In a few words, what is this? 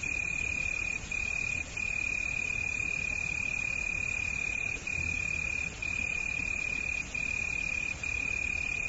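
cricket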